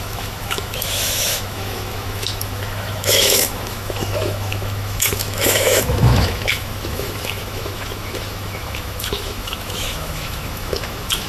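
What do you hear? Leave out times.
Close-miked eating: chewing and crunchy bites of spicy instant noodles with vegetables and raw chilies. The sharp crunches are scattered through the whole stretch over a steady low hum.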